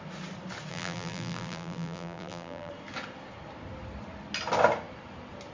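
Kitchen dishes and utensils being handled at the counter: light knocks and clinks, with one louder clatter about four seconds in, over a low steady hum.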